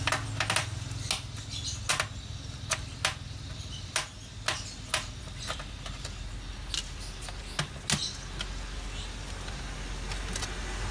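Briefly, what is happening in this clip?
Small screwdriver working screws out of an Acer laptop's plastic bottom case, giving scattered clicks and taps of metal on plastic, over a steady low rumble of background traffic.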